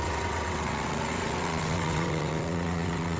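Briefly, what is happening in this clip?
Brand-new Harbor Freight Predator 212cc single-cylinder engine running steadily through its break-in run.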